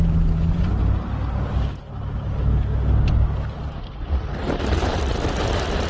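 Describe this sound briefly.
A vehicle driving on a snowy road.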